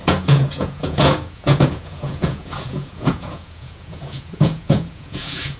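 Side panel of a Silverstone RVZ03B mini-ITX PC case being fitted back on: a series of knocks and clicks, the sharpest about a second in, with a brief hiss near the end.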